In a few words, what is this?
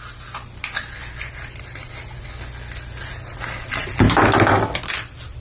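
plastic wrap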